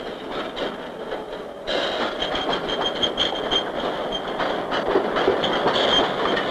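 Freight cars rolling along yard tracks: the steady rumble and rattle of steel wheels on rail, with a thin, high wheel squeal from about two seconds in. The sound drops away abruptly about a second before the end.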